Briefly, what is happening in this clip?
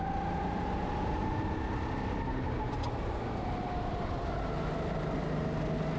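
Racing kart engine running at race pace, its revs rising and falling repeatedly through the corners.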